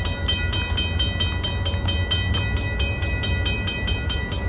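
Mechanical level-crossing bell (Griswold/RACO type) ringing in rapid, evenly spaced strokes, about five a second, as the crossing signals activate and the gates lower for an approaching train. A low steady rumble lies underneath.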